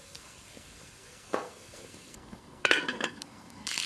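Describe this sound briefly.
A few clanks of a metal pot being set down and handled.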